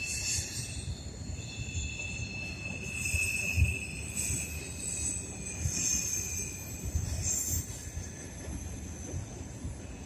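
Freight train of covered hopper cars rolling across a steel girder trestle, wheels squealing in high, wavering tones over a continuous low rumble. Occasional low thumps come through the rumble.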